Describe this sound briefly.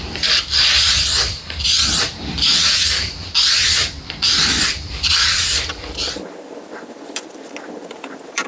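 Hand sanding a steel knife blade.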